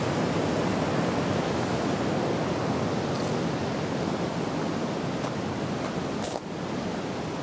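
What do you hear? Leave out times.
Steady rushing of the Kurdzhips mountain river far below.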